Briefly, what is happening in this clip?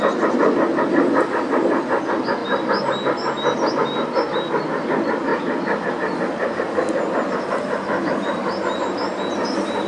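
Steam locomotive working a passenger train toward the listener.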